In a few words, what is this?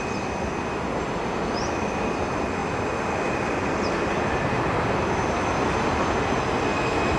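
jet airliner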